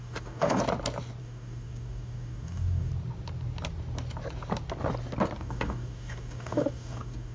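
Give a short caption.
Cardboard toy box handled by hand.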